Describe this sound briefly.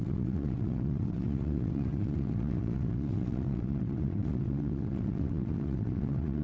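Cabin noise of a Boeing 787-8 on its takeoff run: a loud, steady low roar from the engines at takeoff power and the wheels on the runway, carrying on through liftoff.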